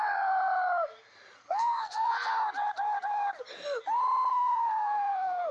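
Loud, high-pitched human screaming: a long held scream that sags slightly in pitch, then a run of short choppy cries about one and a half seconds in, another long scream about three and a half seconds in, and a third starting near the end.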